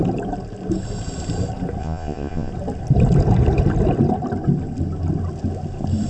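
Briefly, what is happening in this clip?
Scuba regulator breathing heard underwater over a steady low rumble.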